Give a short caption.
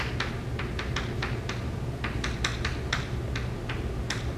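Chalk writing on a blackboard.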